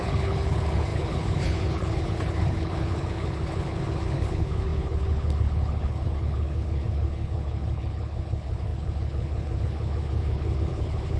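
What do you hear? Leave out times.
Scania R tractor unit's diesel engine idling steadily.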